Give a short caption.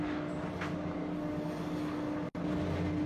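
Chairlift drive machinery humming steadily at the lift station, a constant low drone that grows gradually louder.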